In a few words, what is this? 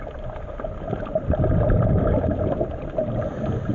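scuba bubbles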